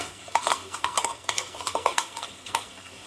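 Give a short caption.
A steel spoon clinks and scrapes against a metal pot and ladle as ground masala paste is scraped into hot oil, over a steady sizzle of frying masala.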